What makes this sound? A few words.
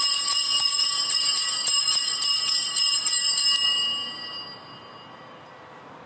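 altar bell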